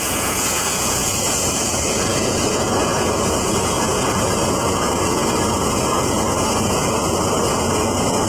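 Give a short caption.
Belarus 510 tractor's diesel engine running steadily under load, driving a belt-powered wheat thresher, mixed with the thresher's whirring drum and blower and the rush of chaff being blown out.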